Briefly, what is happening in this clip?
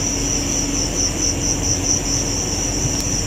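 Crickets trilling steadily: a faint, high-pitched, rapidly pulsing chirr, with a low steady hum beneath.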